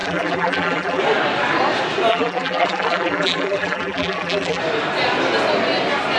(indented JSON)
{
  "title": "Hill St, Belfast, UK - Commercial Court-Exit Strategies Summer 2021",
  "date": "2021-07-04 18:23:00",
  "description": "Recording of the bars being reopened in the famous bar district in town. People are sitting and chatting away on outdoor sitting arrangements. There are tourists and locals walking around, some taking photos, others discussing the appeal of the bars. There is some background glassware being heard and muffled bar chats.",
  "latitude": "54.60",
  "longitude": "-5.93",
  "altitude": "6",
  "timezone": "Europe/London"
}